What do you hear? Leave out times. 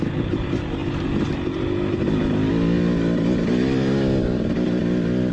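Husqvarna TC250 two-stroke dirt bike engine running under way on a rough trail.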